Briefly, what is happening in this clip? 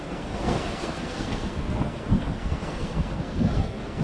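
Wind buffeting the microphone in uneven gusts, a low rumbling noise that rises and falls throughout.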